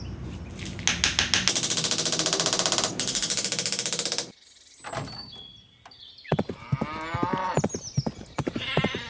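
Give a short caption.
Handwork on a miniature wooden and bamboo shed: several loud spells of rapid rasping strokes, like sawing or scraping.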